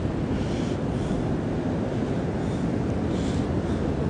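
Wind buffeting the microphone, a steady low rumble with no breaks.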